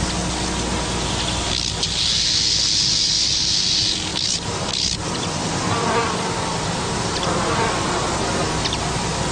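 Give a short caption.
Insects buzzing in the open air.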